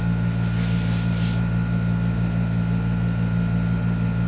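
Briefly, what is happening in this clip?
Steady low electrical or machine hum with a thin high whine running under it, typical room noise. Over it come soft, brief rustles of hands and clothing as a massage is worked on a person's back and neck.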